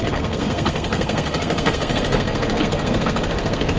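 Domestic sewing machine running steadily, stitching a seam in a fast, even rhythm of needle strokes.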